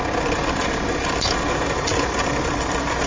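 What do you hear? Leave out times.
Hand-handling noises as a two-part silicone mould is worked and pulled apart: a few light clicks and taps.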